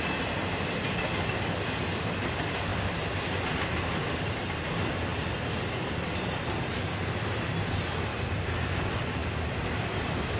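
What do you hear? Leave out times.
Intermodal freight train's cars rolling past: a steady rumble and rattle of wheels on the rails, with brief sharp high squeaks now and then.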